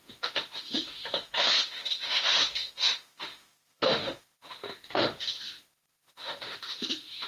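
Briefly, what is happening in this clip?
Cardboard scraping and rustling as sealed hockey card boxes and the cardboard case sleeve are handled and slid across a tabletop.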